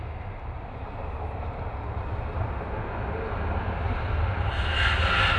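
Highway traffic soundscape: a steady deep rumble of vehicles that builds and swells into a loud rushing pass about four and a half seconds in.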